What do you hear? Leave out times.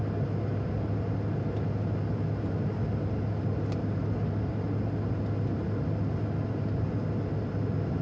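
Jet airliner cabin noise during the climb after takeoff: a loud, even drone of the engines and rushing air with a strong steady low hum, unchanging throughout.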